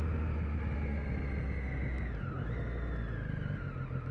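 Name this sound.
motorcycle engine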